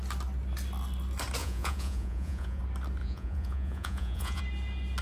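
Small plastic toy car being handled and pressed: scattered light clicks and taps, with one sharper knock about a second in, over a steady low hum.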